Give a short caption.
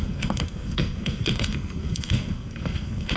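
Wood campfire crackling in a steel fire ring: irregular sharp pops and snaps over a low steady rumble of the flames.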